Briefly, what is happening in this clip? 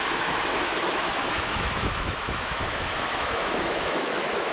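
Steady rush of hurricane floodwater and heavy rain, a continuous wash of water noise.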